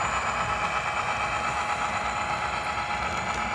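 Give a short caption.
Model Union Pacific diesel locomotive's onboard sound running steady diesel engine sounds as the train rolls by.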